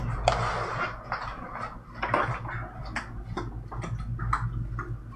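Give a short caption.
Footsteps walking away from the microphone.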